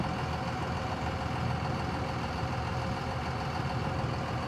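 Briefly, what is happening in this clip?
A vehicle engine idling steadily, with a couple of faint clicks.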